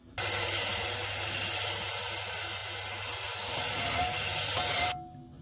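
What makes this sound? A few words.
file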